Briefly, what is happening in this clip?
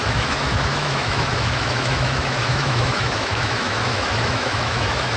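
Shallow stream rushing and splashing over rocks in a steady, even wash of water noise.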